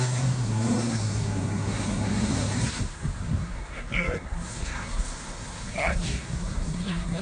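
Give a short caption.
Straight-piped Ram pickup's Cummins diesel engine at full throttle, heard from inside the cab with a window down.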